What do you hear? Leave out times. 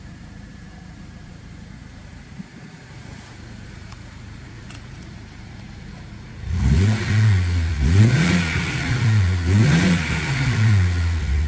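Honda Accord Euro R's K20A 2.0-litre four-cylinder engine idling through a Mugen titanium exhaust.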